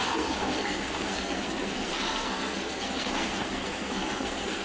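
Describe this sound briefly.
Thick mutton masala sizzling in its separated oil in a steel kadai.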